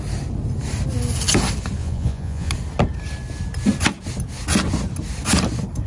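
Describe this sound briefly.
A large knife chopping raw potato on a cutting board.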